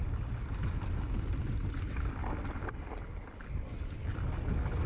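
Wind buffeting a helmet-mounted action camera's microphone as a mountain bike rolls down a dirt trail, with tyre noise on the dirt and scattered clicks and rattles from the bike.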